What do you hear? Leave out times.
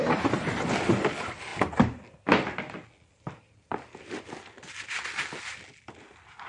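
Plastic bubble wrap crinkling and rustling in irregular bursts as it is handled and peeled open, with sharper crackles.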